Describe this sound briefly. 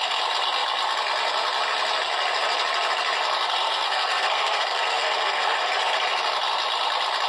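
Simulated V8 engine idling, played by the rock crawler's engine sound module through its small onboard speaker: a steady rapid burble with no bass.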